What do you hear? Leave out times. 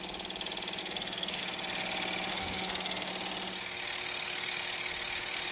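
Benchtop metal lathe running steadily with a motor hum, its tool taking light cuts on a spinning yellowheart blank.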